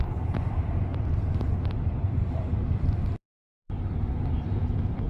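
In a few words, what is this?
vehicle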